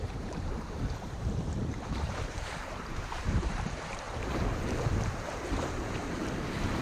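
River rapids rushing and splashing against a plastic kayak's hull, with paddle blades dipping and splashing. Heavy wind rumble on the microphone mixes in.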